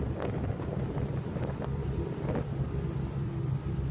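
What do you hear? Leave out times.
Motorboat engine running steadily under way, with wind buffeting the microphone.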